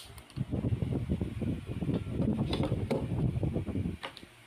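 A sharp metallic click from a 1911 pistol, then about three and a half seconds of low rustling and knocking handling noise with a few sharper clicks as the pistol is handled and laid on a table.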